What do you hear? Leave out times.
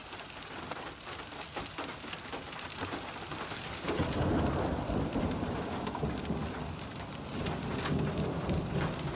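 Heavy rain mixed with small hail pelting a road in a steady dense hiss, with scattered sharp ticks.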